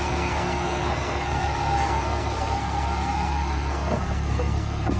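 Haval H6 HEV hybrid SUV moving slowly past: a steady low hum with a faint steady higher tone over it, and one short click about five seconds in.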